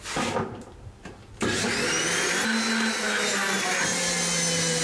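Electric blender switched on about one and a half seconds in and running steadily, mixing milk with milk powder; its motor whine falls slightly as it runs. A brief knock comes before it starts.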